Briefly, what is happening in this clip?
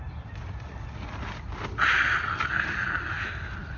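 Quick irregular clicks and patters of dogs' paws and footsteps on a dry dirt track as two dogs run, over a low rumble of handling noise.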